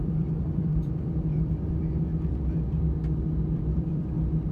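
Airbus A320's CFM56 turbofan engines running, heard inside the cabin at a window seat: a steady hum with a constant low tone, over a deep rumble that grows about one and a half seconds in.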